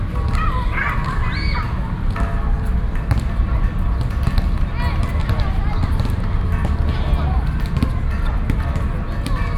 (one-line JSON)
{"title": "榮星公園, Zhongshan District - Play basketball", "date": "2014-01-20 15:09:00", "description": "elementary school students playing basketball, Traffic Sound, the sound of the Kids playing game, Binaural recordings, Zoom H4n+ Soundman OKM II", "latitude": "25.06", "longitude": "121.54", "timezone": "Asia/Taipei"}